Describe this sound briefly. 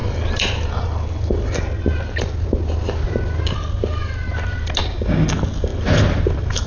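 Close-up chewing of a mouthful of soft, spongy dhokla, with sharp wet mouth clicks and smacks scattered throughout. A steady low hum sits underneath.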